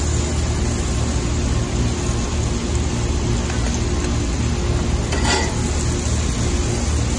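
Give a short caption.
Steak, peppers and onions sizzling on a hot Lodge cast iron griddle over a gas grill, a steady hiss over a steady low rumble.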